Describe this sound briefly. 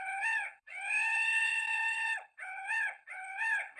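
Peacock calling.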